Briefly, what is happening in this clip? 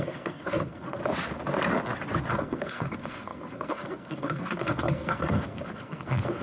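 Irregular light taps, clicks and scrapes of a door trim panel being held against a car door and shifted to seat its top edge into the ridge along the top of the door.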